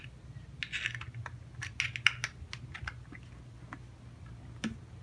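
Light plastic clicks and scrapes as a USB keyboard's plug and cable are pushed into a hub port and handled. They come in small clusters about a second apart, with a few single ticks after.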